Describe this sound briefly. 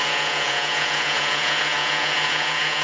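Propeller motors of a remote-control blimp running with a steady whine close to the camera.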